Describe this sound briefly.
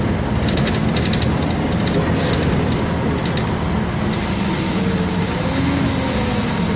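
Cabin sound of a MAN Lion's City G articulated city bus underway, its rear-mounted MAN E2876 CNG engine running under a steady low rumble mixed with road and body noise. A few brief hisses come through now and then.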